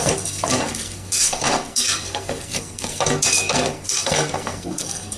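Perforated metal ladle stirring chopped tomatoes and spices in a metal kadai, scraping and clinking against the pan in irregular strokes.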